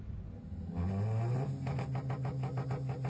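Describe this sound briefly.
Car engines pulling hard in a roll race, heard from inside a car: the revs climb steeply and drop at each gear change.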